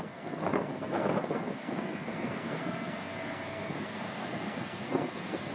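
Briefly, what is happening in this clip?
Heavy diesel semi-trailer prime movers driving slowly past one after another with engines running.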